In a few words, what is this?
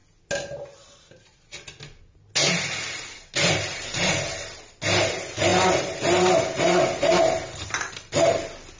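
hand blender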